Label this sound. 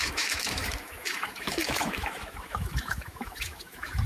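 water waves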